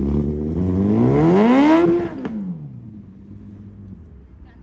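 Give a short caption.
Sport motorcycle engine pulling away under acceleration: a steady note.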